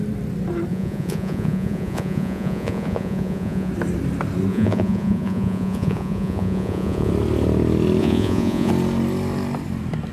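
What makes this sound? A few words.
engine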